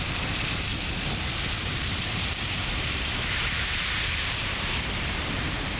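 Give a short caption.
Wind buffeting a GoPro's microphone held out of a moving car's window: a loud, steady rush with most of its weight in the low end.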